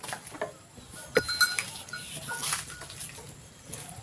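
White cow moving about in its pen: scattered knocks and short metallic clinks as it steps and shifts.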